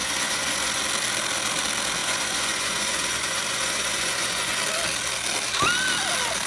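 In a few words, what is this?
toy saw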